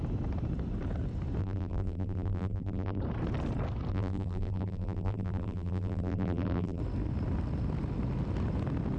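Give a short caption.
Harley-Davidson's Milwaukee-Eight 117 V-twin engine running under way, mixed with wind rushing over the action camera's microphone.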